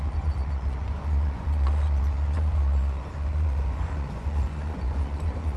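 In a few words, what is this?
diesel engine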